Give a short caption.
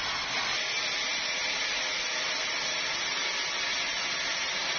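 Sawmill saw and its drive motor running steadily while sawing red meranti timber into boards, a continuous loud machine noise.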